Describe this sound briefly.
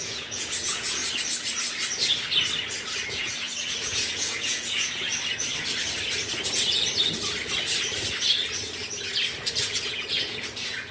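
A flock of budgerigars chattering while they feed, a dense, unbroken stream of rapid high chirps and warbles.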